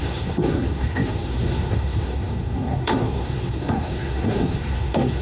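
King crab pieces sizzling in a wok while a slotted spatula stirs and turns them. Three sharp knocks of the spatula against the wok, about half a second in, past the middle and near the end.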